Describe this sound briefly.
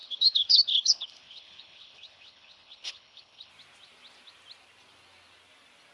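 Red-winged blackbird calling and singing.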